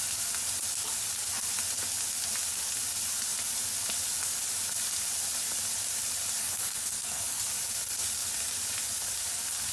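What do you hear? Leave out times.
Bánh chưng (sticky rice cake) shallow-frying in oil in a pan, the oil sizzling steadily with scattered small crackles as the cake crisps.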